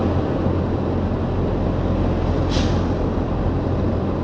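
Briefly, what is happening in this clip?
Truck engine running and road noise, heard from inside the cab while driving.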